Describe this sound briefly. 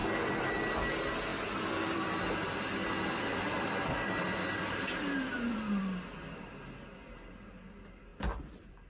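Numatic David tub vacuum cleaner running.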